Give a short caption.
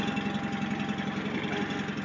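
John Deere 318 garden tractor's Onan flat-twin engine being cold-started after sitting three weeks.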